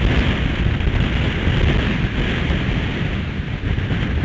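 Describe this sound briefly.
High wind buffeting the nest-cam microphone.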